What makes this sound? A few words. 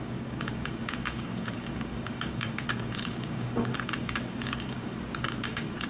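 scriber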